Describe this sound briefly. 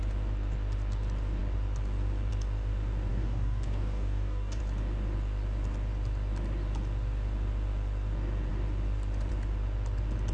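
Computer keyboard keys tapped slowly and irregularly while a terminal command is typed, faint clicks over a steady low hum.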